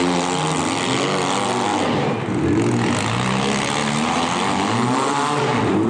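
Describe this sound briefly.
Several small-car demolition derby engines running hard, revving up and down over one another.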